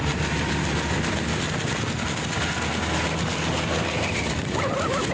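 Steady noise of a motor scooter riding in heavy rain: wind on the phone's microphone over the running engine, with raindrops hitting the phone.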